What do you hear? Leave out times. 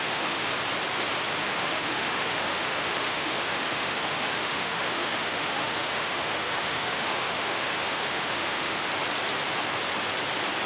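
Heavy rain falling steadily: an even, unbroken hiss, with water running and dripping off a roof's edge.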